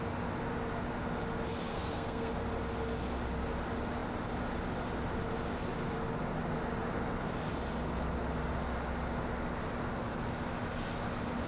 Austin, Crow Ln., Sprinkler and building air-conditioner
USA, Texas, Austin, Sprinkler, building air-conditioner, Binaural
TX, USA, 11 November 2011, 01:14